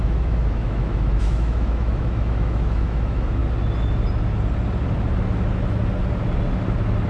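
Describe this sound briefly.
Steady low rumble of city traffic, with road vehicles' engines and tyres running continuously. A few brief sharp sounds break through.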